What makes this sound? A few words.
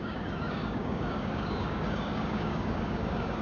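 birds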